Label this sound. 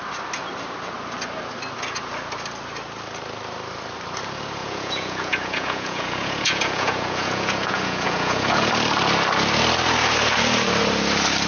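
hand tools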